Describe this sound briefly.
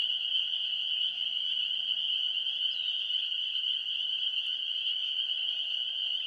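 Deafening chorus of a great many frogs calling at once, merging into a steady high-pitched drone that never lets up, with a weaker, lower layer of calls beneath it.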